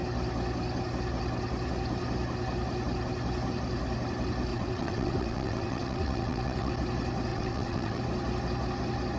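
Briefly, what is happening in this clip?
LG Mega Capacity top-load washing machine running on its bulky/bedding cycle, the motor humming steadily as the drum turns a bean bag chair.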